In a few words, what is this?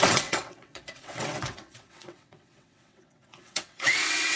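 power drill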